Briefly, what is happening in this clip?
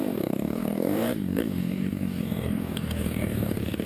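Dirt bike engine heard close up while being ridden, its pitch rising and falling again and again as the throttle opens and closes, with a few sharp knocks along the way.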